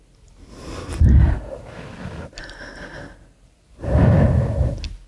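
A woman breathing out audibly twice, once about half a second in and again about three and a half seconds in, during a standing gymnastics exercise.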